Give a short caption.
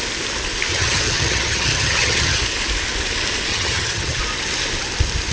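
Steady rush of splashing water from a pond fountain, with irregular gusts of wind rumbling on the microphone.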